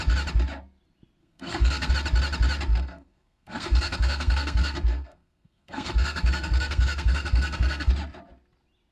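Honda 400EX's single-cylinder engine cranked on the starter in repeated tries, a steady chug of about six pulses a second each time, and never firing. The first try ends about half a second in, and three more follow, each a second and a half to two and a half seconds long. The owner takes it for no spark.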